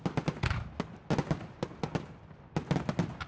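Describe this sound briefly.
Professional fireworks display.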